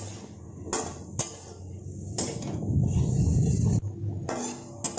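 Flat metal spatula knocking and scraping against a metal kadai while stir-frying sliced mushrooms, with irregular strikes about every second and a longer scrape about three seconds in.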